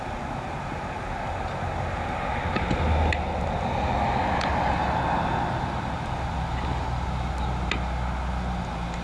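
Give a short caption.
A motor vehicle's engine running, a steady low rumble whose pitch shifts in small steps.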